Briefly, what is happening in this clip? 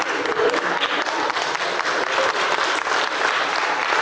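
Audience applauding: a dense, steady patter of many hands clapping.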